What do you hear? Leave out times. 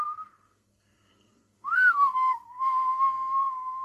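A man whistling through pursed lips in about six short phrases separated by pauses. Each phrase slides down from a higher note, runs through a few quick short notes and ends on a longer held note, with a breathy rush of air at the starts.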